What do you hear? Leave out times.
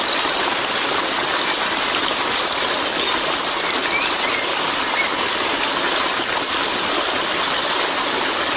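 Steady rush of flowing water, like a stream.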